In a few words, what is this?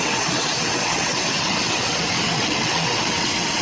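jet engine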